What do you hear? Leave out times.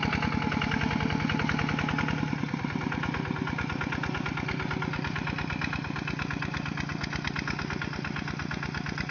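Single-cylinder diesel engine of a Kubota RT140 Plus walking tractor chugging steadily as it works through wet paddy mud.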